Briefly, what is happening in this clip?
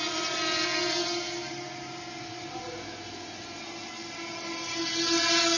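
A steady droning hum of several held tones sounding together.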